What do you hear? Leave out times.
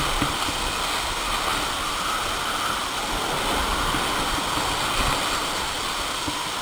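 Skis hissing and scraping over packed snow during a downhill run.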